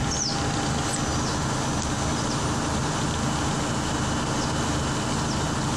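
Steady low rumble of harbour background noise, with a few faint clicks and short high chirps.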